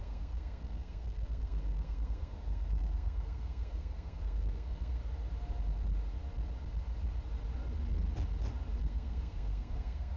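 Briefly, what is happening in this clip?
Inside the cab of a moving Class 189 electric locomotive: a steady, heavy low rumble of the run.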